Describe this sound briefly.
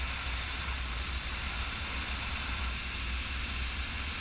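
Airbus AS350 helicopter in flight: its single turboshaft engine's steady whine over low rotor noise, loud and unbroken.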